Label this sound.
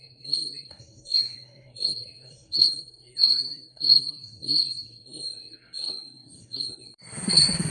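animal call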